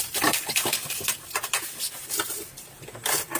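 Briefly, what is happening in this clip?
Cardboard shipping box being opened by hand.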